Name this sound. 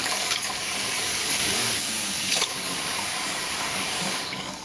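faucet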